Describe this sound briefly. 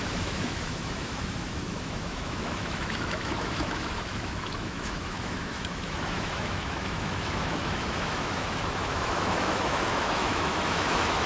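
Ocean surf washing on a sandy beach.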